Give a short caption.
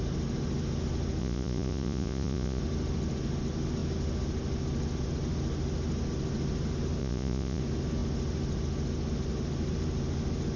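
Helicopter in flight, its engine and rotors running with a steady, unchanging drone made up of several low hum tones over a broad rush of noise.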